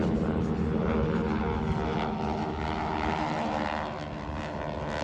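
Formation of three propeller planes flying over, their engines droning steadily, easing off slightly about three and a half seconds in.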